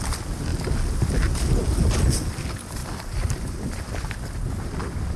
Al-Qahira, Ägypten - wind & stones
recorded during a soundArtWorkShop held by ludger hennig + rober rehnig @ GUC activityWeek 2012 with:
nissmah roshdy, amira el badry, amina shafik, sarah fouda, yomna farid, farah.saleh, alshiemaa rafik, yasmina reda, nermin mohab, nour abd elhameed
recording was made with:
2 x neumann km 184 (AB), sounddevice 722